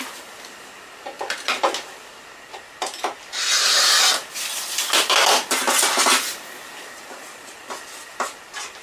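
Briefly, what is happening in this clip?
Rotary cutter rolling through fabric along an acrylic ruler on a cutting mat.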